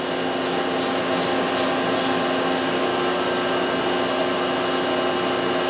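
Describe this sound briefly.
Steady hum of an Excel CNC vertical machining centre with the spindle stopped, from its fans, pumps and drives, with several fixed tones.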